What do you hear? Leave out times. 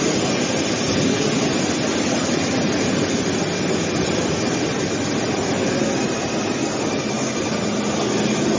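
Richpeace roll-to-roll CNC heating-wire sewing machine running: a steady, unbroken mechanical running noise from its sewing head and gantry drive.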